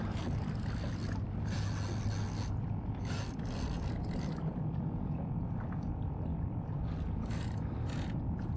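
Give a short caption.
Water lapping against a plastic fishing kayak's hull over a steady low rumble.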